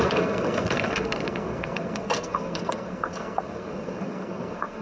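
Road and engine noise heard from inside a moving vehicle, fading gradually as it brakes and slows, with a scatter of sharp clicks and knocks, the loudest in the first second and a half.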